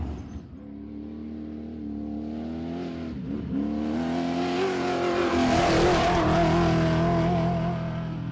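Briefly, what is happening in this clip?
Trophy trucks' V8 engines running hard as the trucks race past one at a time, several passes in a row. Each swells to a loud peak and fades away, its engine pitch dropping as it goes by, with the revs rising and falling in between.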